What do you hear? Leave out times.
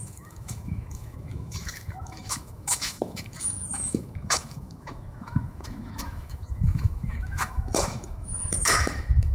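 Cricket ball knocking sharply on bat and pitch during net practice. There are a few separate knocks.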